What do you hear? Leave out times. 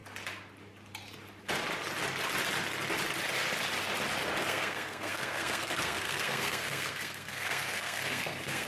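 Foil-lined Doritos chip bags crinkling as they are handled and torn open, along with chips being crunched.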